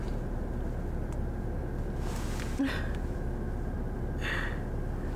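Steady low rumble of a car cabin. A short, sharp sound comes about two and a half seconds in, and a brief hiss about four and a half seconds in.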